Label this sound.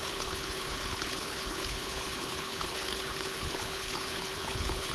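ambient noise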